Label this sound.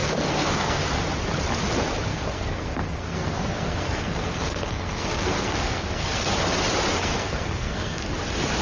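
ocean waves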